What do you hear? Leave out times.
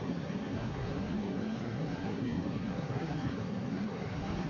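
Steady flight-deck noise of an Airbus A321 in the climb, engines at climb thrust.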